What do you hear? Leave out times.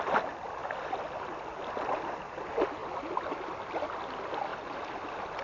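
Shallow forest stream running over a rocky riffle: a steady rush of water that swells louder a few times.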